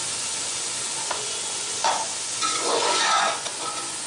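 Mutton, tomatoes and green chillies sizzling in hot oil in a metal pot while being browned, with a metal spoon stirring and scraping against the pot about a second in, at two seconds and again around three seconds.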